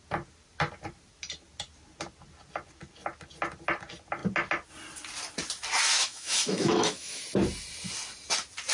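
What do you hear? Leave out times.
Hand work on an epoxy-coated wooden board: a cloth rubbing over the surface, with scattered clicks and knocks from things being handled and set down.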